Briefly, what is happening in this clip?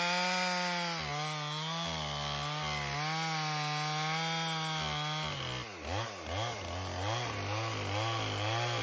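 Two-stroke chainsaw cutting through a large sugar pine log at full throttle, its engine pitch sagging and recovering again and again as the bar loads in the cut.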